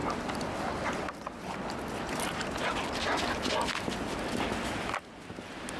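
A German Shorthaired Pointer running and bounding through snow, its paws crunching in quick, irregular footfalls. Two sharp knocks stand out, about a second in and again near the end.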